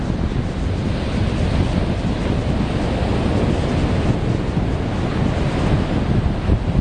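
Ocean surf breaking on a sandy beach, a steady wash of noise, mixed with wind buffeting the microphone.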